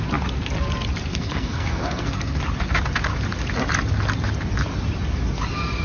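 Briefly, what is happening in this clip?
Domestic ducks quacking.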